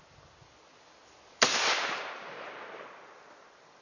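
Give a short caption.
AR-15 rifle with a 5.56 upper fired as single shots.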